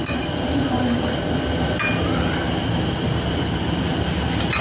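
Metal fork clinking against glass bowls three times, once about a third of a second in, once around two seconds in with a short glassy ring, and once near the end, over a steady low background rumble.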